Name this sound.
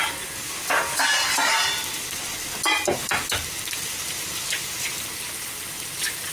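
food sizzling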